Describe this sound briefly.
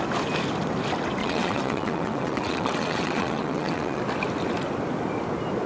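Shallow water washing at the shoreline, with wind on the microphone.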